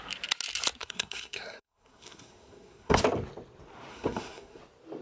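Handling noise from a camera being tucked into a hiding place: rustling and quick clicks, a brief dropout, then a loud knock about three seconds in and a smaller knock a second later, with rustling between.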